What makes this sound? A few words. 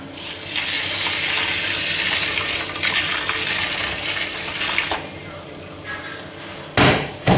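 pouring water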